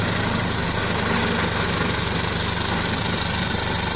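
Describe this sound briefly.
Ferrari 95RS compact tractor's 40 hp Lombardini diesel engine running steadily under load, driving a flail mulcher that cuts through tall grass and reeds.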